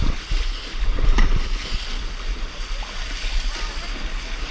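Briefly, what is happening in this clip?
Water splashing and rushing around the nose of a surfboard riding a small wave, under a heavy wind rumble on the microphone.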